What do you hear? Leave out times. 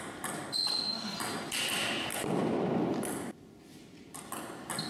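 Table tennis rallies: the celluloid-type ball clicks back and forth off bats and table in runs of sharp pings. Several times a louder burst of noise breaks in and fades as a point ends.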